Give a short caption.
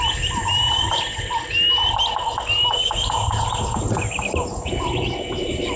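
Bush ambience: a bird repeating a short, curling chirp in runs of several notes, over a steady high insect drone.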